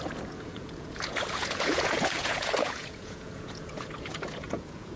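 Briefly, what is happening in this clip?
Water splashing as a hooked snapper thrashes at the surface beside the jet ski and is grabbed by hand, in two spells.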